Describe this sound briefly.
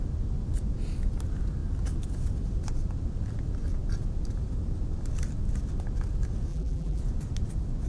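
Origami paper crinkling and creasing under the fingers as it is folded and pinched.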